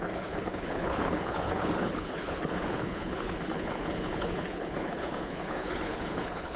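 Tyres of a Specialized Turbo Levo electric mountain bike rolling over a gravel track, a steady rough rumble mixed with wind on the microphone.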